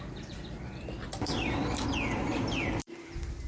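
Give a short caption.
Mouth sounds of someone eating an egg.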